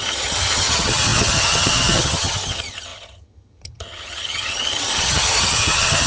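Black+Decker corded electric drill run at reduced speed through a 45 µF capacitor wired in series, switched on twice. Each time it whines up to speed, runs for about two seconds, then winds down with a falling whine as the trigger is released. There is a short pause between the two runs.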